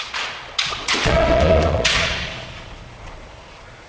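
Kendo sparring on a wooden floor: a few sharp clacks of bamboo shinai and footfalls, then about a second in a loud attack, a held kiai shout over the thump of a stamping foot, that fades out over the next second or two.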